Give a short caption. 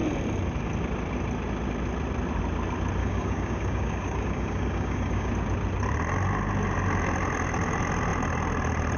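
Diesel engines of a backhoe loader and a farm tractor hauling a sand-laden trailer.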